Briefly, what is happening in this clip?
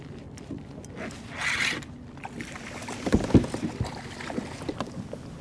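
Kayak fishing handling noise: a spinning reel being cranked and water against the kayak hull.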